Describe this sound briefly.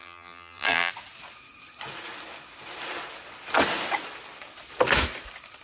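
A long bamboo pole knocking and snapping among tree branches as mac khen fruit clusters are picked.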